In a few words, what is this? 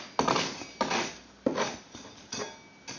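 scraper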